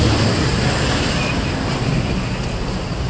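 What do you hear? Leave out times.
City street traffic.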